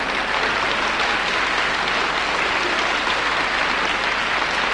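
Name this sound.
applause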